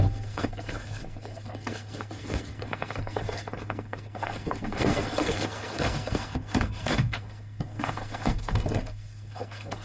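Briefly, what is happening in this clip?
Cardboard toy box and plastic blister tray being handled and slid apart: scattered rustles, scrapes and light knocks.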